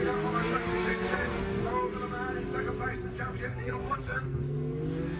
Unit 3 Within Snetterton Circuit, W Harling Rd, Norwich, United Kingdom - British Superbikes 2000 ... superbikes ...
British Superbikes ... 2000 ... race two ... Snetterton ... one point stereo mic to minidisk ... time approx ...